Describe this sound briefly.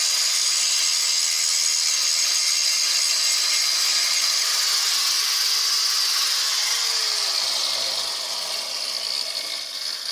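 Angle grinder grinding a high-carbon steel file blank, a steady loud grinding hiss and whine.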